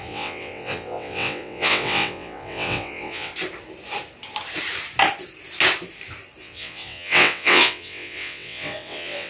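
A plastic jar lid used as a cutter pressing and tapping on a wooden board while soft dough is cut and lifted: a few sharp taps spread through, with faint handling sounds between.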